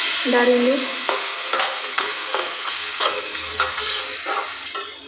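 Milk sizzling loudly in a hot pan of ghee and ground Oreo biscuit, the sizzle dying down toward the end. Over it, a spoon scrapes and stirs the mixture against the pan at about two to three strokes a second.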